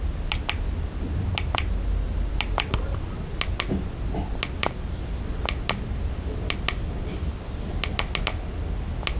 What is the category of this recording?
Sound effects > Objects / House appliances